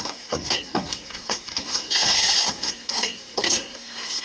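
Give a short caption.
Goats bleating several times.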